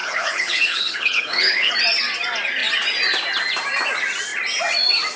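White-rumped shama singing amid a dense chorus of other caged songbirds: many overlapping whistles, sliding notes and rapid chirps at once, with no pause.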